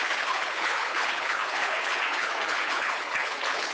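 Audience applauding: many hands clapping in a dense, even round of applause.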